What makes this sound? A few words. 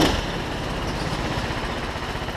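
go-kart engine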